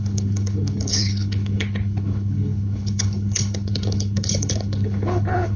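Budgie's beak tapping and nibbling in quick, irregular little clicks, with two sharper clicks about three and a half and four and a half seconds in. A steady low hum runs underneath.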